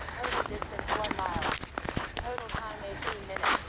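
Footsteps crunching on a thin layer of snow over a walking path, as a series of sharp, irregular crunches, with a steady low rumble beneath.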